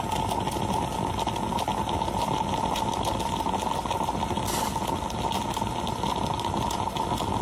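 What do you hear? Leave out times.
Stainless steel moka pot heating on an electric coil burner: a steady hiss with a faint high tone that creeps slightly up in pitch as the water boils and the coffee starts rising into the upper chamber.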